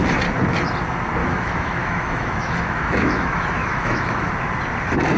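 Footsteps and knocks on a ribbed metal roof deck: a few separate thumps over a steady background noise, the loudest one near the end.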